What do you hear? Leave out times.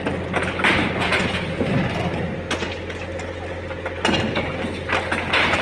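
Engine of a truck-mounted crane lift running steadily under irregular sharp knocks and crumbling crashes of masonry being broken off a building cracked by the earthquake, being demolished.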